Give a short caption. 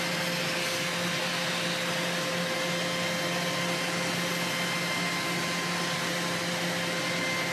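Laser hair-removal machine running with its cooling on: a steady rushing hiss like a blower, over an even hum.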